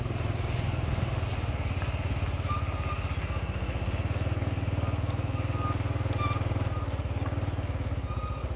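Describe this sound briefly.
A small engine running steadily at an even speed, with a few faint short chirps over it.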